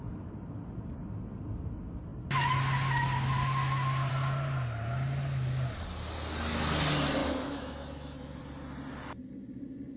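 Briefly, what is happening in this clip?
Steady rumble of a car driving, heard from inside the cabin.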